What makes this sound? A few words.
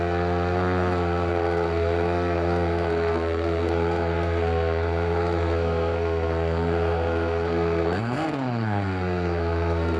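RC car engine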